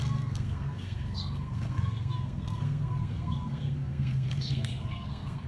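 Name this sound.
bird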